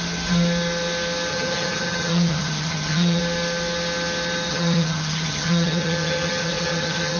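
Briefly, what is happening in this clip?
Syil X7 CNC mill's spindle cutting under flood coolant.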